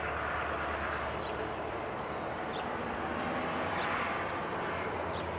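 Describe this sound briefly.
Freight train rolling past at a distance: a steady low rumble.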